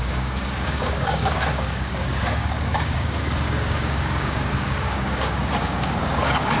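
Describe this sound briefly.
Small crawler excavator's diesel engine running steadily as it works.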